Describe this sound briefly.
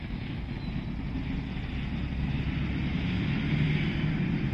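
Outdoor ambience.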